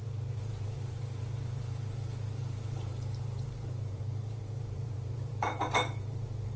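A wooden spatula stirring a fish curry in a karai over a steady low hum. About five and a half seconds in comes a short cluster of sharp clinks, a vessel knocking against the pan as liquid is added.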